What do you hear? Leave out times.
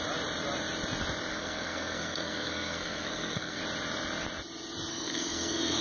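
Air compressor running steadily for a pneumatic framing nailer.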